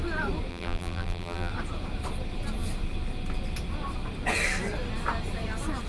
Changning District, Shanghai - Line 4 (Shanghai Metro)
from Zhongshan Park Station to Yishan Road Station, Binaural recording, Zoom H6+ Soundman OKM II
Shanghai, China